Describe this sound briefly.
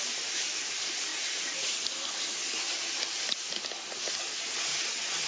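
Seasoned beans sizzling in oil in a large aluminium pot, stirred with a metal spoon.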